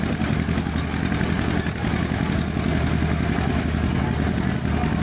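1945 John Deere BO Lindeman crawler's two-cylinder gasoline engine idling steadily.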